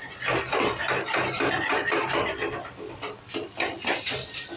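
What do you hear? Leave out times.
Metal spatula scraping and stirring mashed-potato filling around an aluminium kadhai.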